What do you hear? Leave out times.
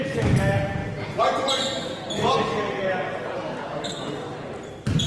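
Players' and spectators' voices echoing in a school gymnasium, with a basketball bouncing on the hardwood floor.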